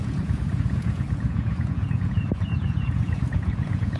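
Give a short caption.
Low, steady wind rumble on the microphone.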